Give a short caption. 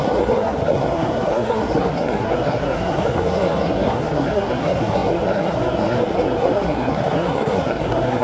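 Freight train of covered hopper wagons rolling across a steel truss railway bridge.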